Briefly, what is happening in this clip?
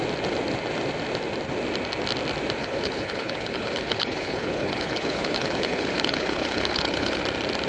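Steady wind rush over the microphone of a Buell 1125R motorcycle riding at road speed, with its engine running beneath the wind.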